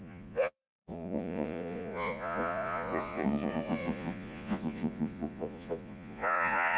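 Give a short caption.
Roosters crowing and clucking.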